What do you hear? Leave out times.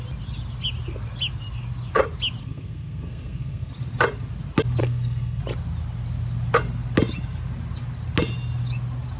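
A basketball being shot at an outdoor hoop: about a dozen sharp, irregularly spaced impacts as the ball strikes the rim and backboard and bounces on the pavement.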